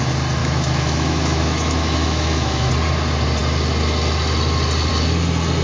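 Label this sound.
excavator engine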